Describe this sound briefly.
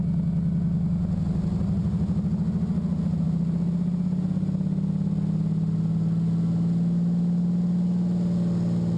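DeHavilland DHC-2 Beaver's Pratt & Whitney R-985 Wasp Junior radial engine and propeller, heard from inside the cockpit.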